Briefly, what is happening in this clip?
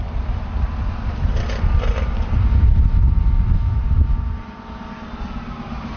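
Road vehicles driving past close by: a pickup towing a travel trailer rumbles by first.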